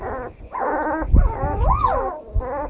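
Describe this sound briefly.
Nine-day-old Caucasian Shepherd puppy barking in high-pitched, squeaky yelps and whines, one call after another with hardly a pause, the pitch of each bending up and down.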